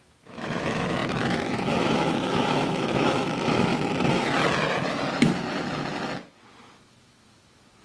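A handheld electric blower running steadily for about six seconds, switched on and off abruptly, with a brief click shortly before it stops.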